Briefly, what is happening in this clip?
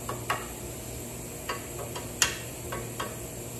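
Scattered light metallic clicks and taps at irregular times.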